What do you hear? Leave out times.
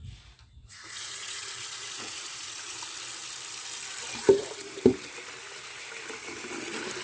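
Tap water running into a stainless steel pot of rice being rinsed at a sink.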